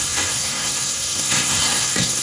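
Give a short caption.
Chopped tomatoes and green chillies sizzling in hot oil in a pressure-cooker pan, with a metal spoon clinking and scraping against the pan as they are stirred.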